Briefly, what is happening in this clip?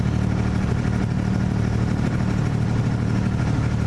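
A boat's engine running steadily while under way, a low, unchanging hum.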